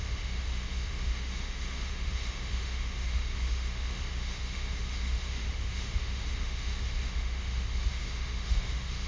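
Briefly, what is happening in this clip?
Motorboat under way on calm water: a steady low wind rumble on the microphone over water rushing along the hull, with a faint steady hum.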